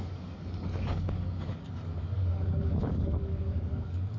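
Wind buffeting the microphone outdoors: a steady low rumble that swells about three seconds in.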